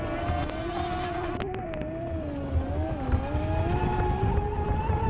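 High-pitched whine of a 6S brushless electric RC speedboat running at speed. Its pitch wavers and dips about three seconds in, then climbs back, over a low rumbling noise.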